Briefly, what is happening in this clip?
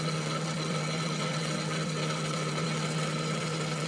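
A steady low hum that does not change, with no other sound on top of it.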